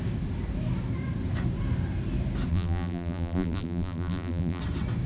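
A marker writing on paper, a series of short strokes as a word is written out by hand.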